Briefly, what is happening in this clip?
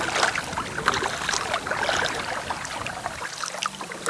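Canoe paddling: water splashing and dripping off the paddle in many small, irregular ticks.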